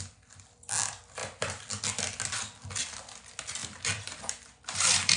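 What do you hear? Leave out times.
Blue protective plastic film being peeled off the front cover of a resin 3D printer and bunched in the hands.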